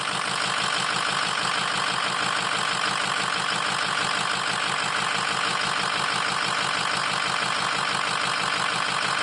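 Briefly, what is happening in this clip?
Diesel engine idling cold with a steady, fast rhythmic tick-knock running through it, which the owner suspects is a bad lifter or valve.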